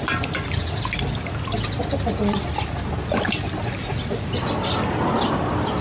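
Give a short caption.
Water splashing and sloshing in a stainless-steel bowl as green onions, chilies and limes are rubbed clean and lifted out.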